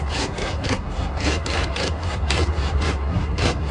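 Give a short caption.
Hand bow saw cutting through a dead log.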